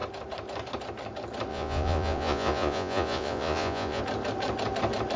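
Electric sewing machine running steadily, stitching a seam through two layers of fabric and quilt batting, with a fast, even stitch rhythm that gets a little louder about one and a half seconds in.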